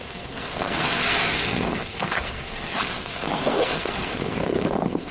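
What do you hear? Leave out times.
Soaked sponge being squeezed by hand, a run of wet squelches and crackles as liquid is pressed out.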